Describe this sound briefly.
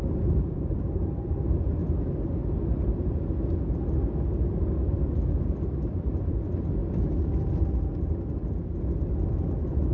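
Steady low rumble of a car on the move, tyre and road noise without a clear engine note.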